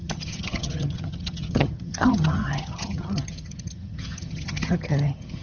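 Cellophane product packaging crinkling and crackling in short bursts as it is handled, with a brief murmur of a woman's voice in the middle.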